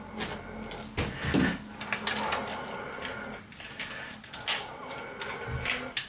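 Plastic Lego bricks and parts clicking and knocking irregularly as they are handled, light clicks with a few louder knocks, the loudest about one and a half seconds in.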